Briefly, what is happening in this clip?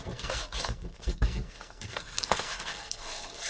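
Handling of a cardboard trading-card hobby box and its wrapped card packs.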